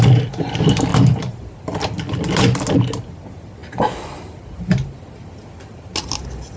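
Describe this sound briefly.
Hard plastic toy parts clicking, snapping into place and clattering on a table as a Shinkenger origami mecha toy is put together. The clicks come irregularly.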